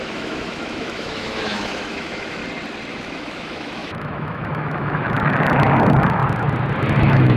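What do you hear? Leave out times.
Road vehicles running, among them large buses: a steady engine hum.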